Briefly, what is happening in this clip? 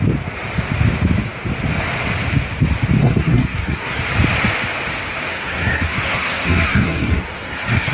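A steady hiss.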